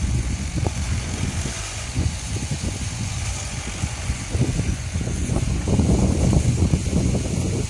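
Zetor 5718 tractor's diesel engine running steadily as it pulls a reversible plough through the soil, loudest a little after halfway as it passes close by.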